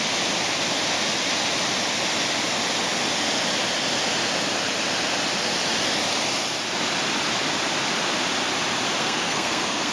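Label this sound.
waterfall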